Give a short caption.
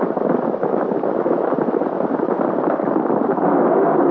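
Hoofbeats of several horses galloping, a rapid irregular clatter.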